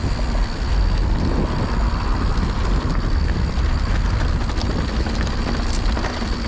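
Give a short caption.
Riding noise from a Santa Cruz Bronson mountain bike on a dirt trail: tyres rolling over the ground and the bike rattling over bumps, with wind rushing over the microphone.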